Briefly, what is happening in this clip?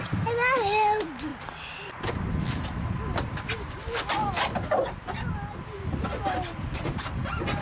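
A child sliding down an enclosed plastic tube slide.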